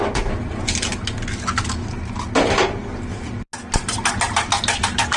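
An egg is cracked and dropped into a stainless steel mixing bowl, then a wire whisk beats the eggs in the bowl, clicking against the metal about five or six times a second.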